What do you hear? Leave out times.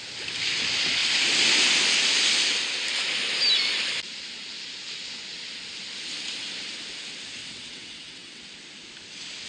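Small waves washing onto a sandy beach.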